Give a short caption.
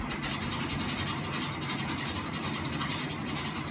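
Small clicks and scrapes of hand work on a stopped ceiling fan's blades and fittings.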